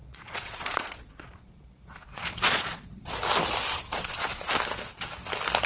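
Cellophane bags of loose-leaf tea crinkling and rustling as they are handled, in irregular short bursts.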